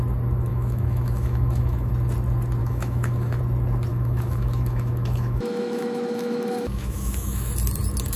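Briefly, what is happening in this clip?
Soft squishing and crinkling of a plastic pouch as brown sauce is squeezed out onto hamburger steaks, over a steady low hum.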